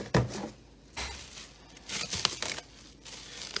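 Saran Wrap plastic cling film being pulled off its roll and torn off, with crinkling rustles and a few sharp clicks.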